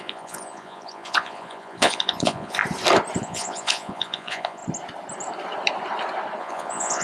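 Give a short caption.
Scattered small clicks and knocks of the camera being handled.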